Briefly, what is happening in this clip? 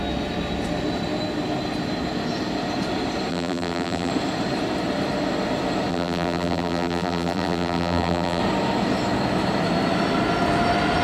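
Class 66 diesel locomotive's two-stroke V12 engine working hard as it hauls a container train, growing steadily louder as it approaches, with a steady whine whose pitch rises slightly.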